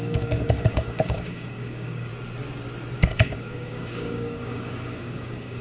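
Typing on a computer keyboard: a quick run of keystrokes in the first second and a half, a couple of keys about three seconds in, and more keystrokes near the end, over a steady low hum.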